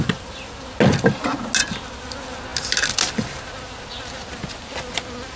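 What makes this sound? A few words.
bones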